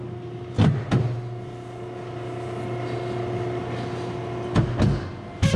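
Power guillotine paper cutter: its motor hums steadily, with sharp clunks as the clamp and blade cycle on a stack of paper, at the start, about half a second in and a few more near the end.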